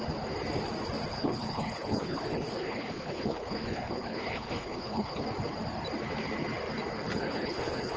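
Steady high-pitched insect chorus over a low, even rush of wind across the microphone, with a few faint ticks.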